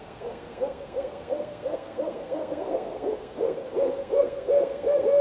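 Owl hooting: a fast run of short hoots, about three a second, faint at first and growing louder toward the end.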